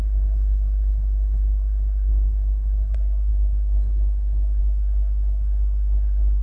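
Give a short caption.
Steady low electrical mains hum with a ladder of higher overtones above it, unchanging, with a few faint clicks.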